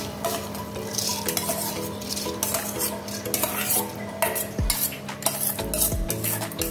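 Steel spoon scraping and clinking against a steel bowl as raw rice is pushed out into a pot of bubbling sugar syrup, with a few dull knocks in the second half.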